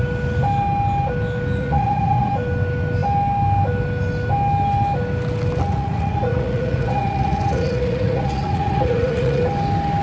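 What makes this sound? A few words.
level crossing alarm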